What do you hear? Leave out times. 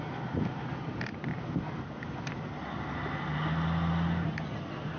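Outdoor horse-show arena ambience: indistinct voices in the background, a horse cantering on sand footing, and scattered sharp clicks. A brief low hum.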